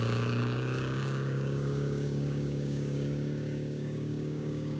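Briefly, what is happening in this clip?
Small boat engine revving up.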